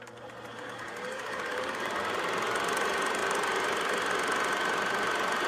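Film projector running: a click, then its rapid mechanical clatter and motor noise swell over the first two seconds or so and settle into a steady run with a faint whine.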